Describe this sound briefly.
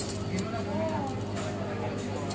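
Small metal tools and a phone circuit board clinking and tapping on a glass-topped work bench, a few sharp clicks, over a steady electrical hum.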